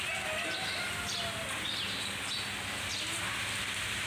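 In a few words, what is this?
birds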